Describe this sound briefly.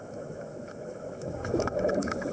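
Scuba diver's regulator breathing underwater.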